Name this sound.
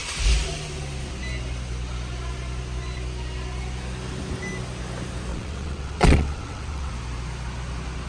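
car engine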